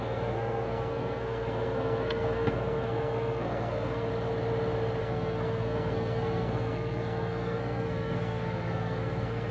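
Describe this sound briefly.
Bulldozer engine running under steady load while clearing topsoil, with a steady whine above the engine note.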